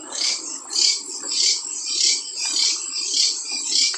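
Night-time insect chorus, high-pitched and pulsing at a little under two swells a second, with a faint rustle underneath.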